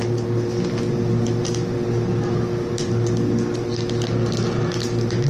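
Folded paper and sticky tape crinkling, with irregular small ticks and crackles as fingers press a strip of tape onto a paper heart. A steady low hum runs underneath.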